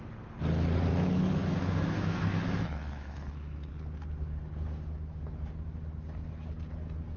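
A vehicle engine in a film soundtrack, running with a steady low drone. About half a second in it surges much louder for two seconds, then settles back.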